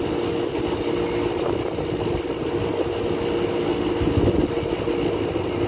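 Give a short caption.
Toshiba split air conditioner's outdoor unit running steadily, its compressor and fan giving an even hum. The system has just been recharged with R22 to about 55 psi on the suction gauge.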